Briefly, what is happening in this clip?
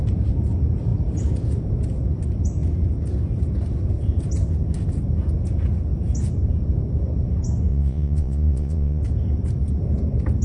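Outdoor background noise.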